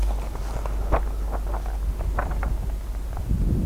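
Handling noise: a scatter of light clicks and knocks, as the notebook is lowered and the camera view shifts, over a steady low hum.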